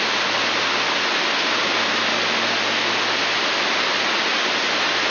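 Steady, even rushing noise with a faint low hum underneath, unchanging throughout.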